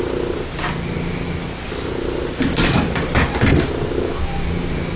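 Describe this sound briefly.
Domestic cat purring softly, the low hum swelling and fading with each breath.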